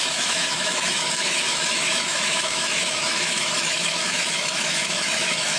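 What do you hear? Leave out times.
Titanium hand ice auger cutting through river ice.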